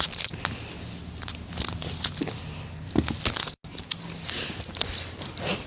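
Handling noise: a string of irregular light clicks, taps and soft rustles as a small plastic toy figure is handled and moved about on carpet close to the microphone.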